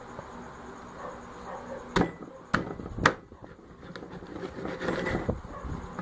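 A cleaver chopping through fried chicken onto a plastic cutting board: three sharp chops about half a second apart, a little after two seconds in. A scraping rustle follows about five seconds in as the pieces are pushed across the board.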